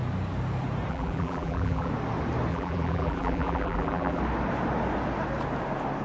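Road traffic noise: cars passing on a street, a steady hiss over a low engine rumble.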